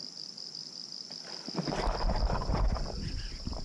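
Insects chirring in a steady high-pitched drone. From about two seconds in, louder low rumbling buffets and knocks on the microphone come in over it.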